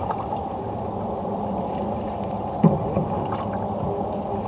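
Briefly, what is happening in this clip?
Wet fishing net being hauled in over the side of a small boat, water trickling off it.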